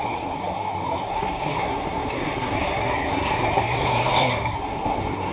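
Steady motor-vehicle engine and traffic noise: a low engine hum that holds steady under a rough rushing haze.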